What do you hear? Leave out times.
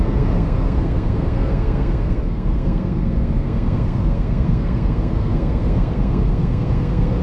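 Audi RS3 R's 2.5-litre turbocharged five-cylinder engine running at a steady cruise under heavy road and wind noise, heard from inside the cabin; the engine pitch drifts only gently.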